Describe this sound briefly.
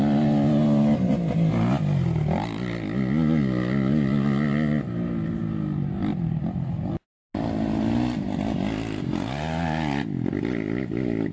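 Sport quad (ATV) engines revving up and down as they race on a dirt track, the pitch rising and falling with each throttle change.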